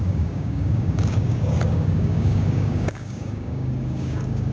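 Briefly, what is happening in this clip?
A cardboard box being slit open with a small blade and its flaps pulled back: scraping and short clicks of cardboard and tape, over a steady low rumble.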